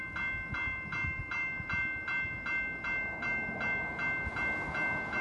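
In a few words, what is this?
crossing bell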